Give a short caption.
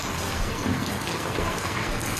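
Chicken pieces deep-frying in a small pot of hot oil: a steady crackling sizzle with scattered small clicks.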